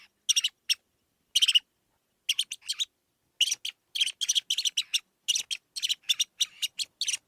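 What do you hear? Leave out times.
Mouse squeaking.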